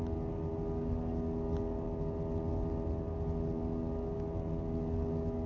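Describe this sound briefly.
Airbus A321's two jet engines heard from inside the cabin while the airliner taxis.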